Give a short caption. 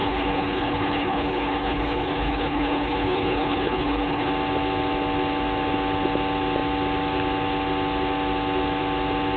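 Steady electrical hum made of several unchanging tones.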